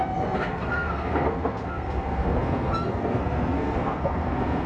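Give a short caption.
Kintetsu 1021 series electric train running at speed, heard from inside the car: a steady rumble of wheels on rail with scattered clicks over rail joints.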